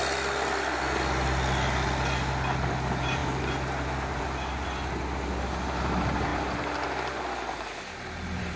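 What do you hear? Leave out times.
Cat 299C compact track loader running on its diesel engine while it turns slowly on gravel. It starts as a steady low hum.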